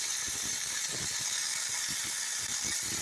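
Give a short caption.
Self-shielded flux-cored arc welding with Lincoln NR-311 wire: the arc runs without a break as a steady, crackling hiss while a full-penetration weld is laid on a steel beam's bottom flange.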